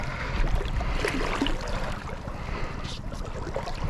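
Steady rushing of a fast-flowing river, with a few faint short sounds over it.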